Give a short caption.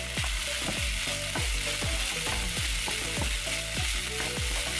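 Rice, green beans and garlic frying in oil in a nonstick frying pan, a steady sizzle while a wooden spatula stirs and scrapes through the rice, with frequent small taps against the pan.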